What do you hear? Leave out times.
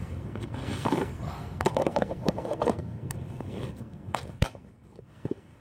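Hard plastic food container being handled close by.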